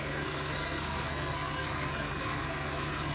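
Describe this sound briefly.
Tractor engine running steadily while a PTO-driven AGF Garto mulcher shreds dry grass and weeds.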